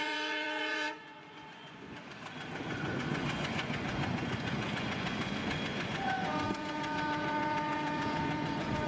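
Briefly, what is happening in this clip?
ALCo diesel locomotive hauling a passenger train over a bridge, its engine running and the wheels clattering throughout.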